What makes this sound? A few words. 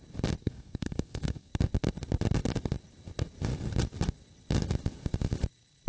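microphone crackle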